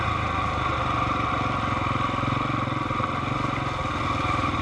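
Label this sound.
ATV engine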